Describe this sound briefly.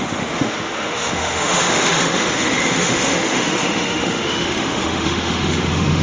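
Heavy diesel truck engine running with a steady low drone.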